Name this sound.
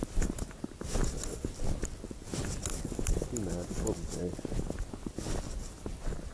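voice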